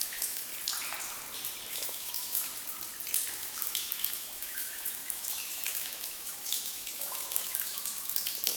Rumelange, Luxembourg - Hutberg mine fountains
A walk inside the fountains of the Hutberg underground abandoned mine.